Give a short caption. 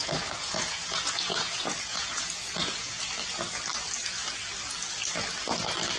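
Rain drips pattering on wet foliage: irregular sharp ticks and crackles over a steady hiss.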